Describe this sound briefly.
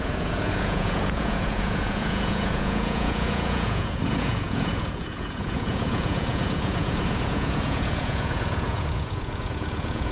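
A 150cc GY6 scooter's single-cylinder four-stroke engine runs unevenly just after starting, its revs rising and falling; the engine starts but won't settle into an idle.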